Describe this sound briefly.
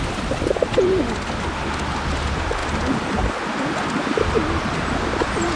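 Feral rock pigeons cooing: many overlapping low, rolling coos, coming thick and fast through most of the stretch, over a steady background hiss.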